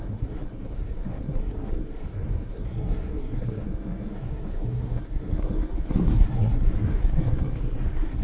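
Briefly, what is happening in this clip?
Motorcycle engine running at road speed under heavy wind rush on the microphone.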